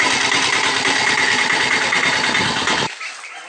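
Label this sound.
engine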